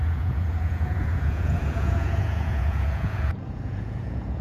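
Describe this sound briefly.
Heavy highway traffic: trucks and buses passing with a steady deep diesel rumble and tyre noise.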